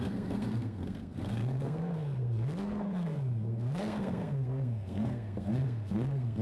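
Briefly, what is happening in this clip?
Supercharged V12 in a Shelby Cobra-style roadster, parked and revved over and over.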